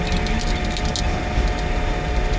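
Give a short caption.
Iron filings rattling and skittering on a sheet of paper as the paper is tapped, a scatter of many small light clicks, as the filings settle into the field lines of a bar magnet beneath. A steady faint hum runs underneath.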